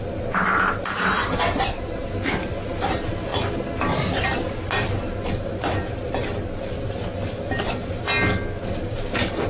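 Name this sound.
stirring spoon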